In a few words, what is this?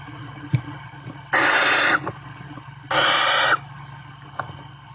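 barn owl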